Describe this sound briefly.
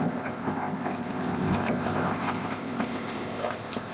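Hyundai 140 hydraulic excavator running steadily under load while digging and lifting mud.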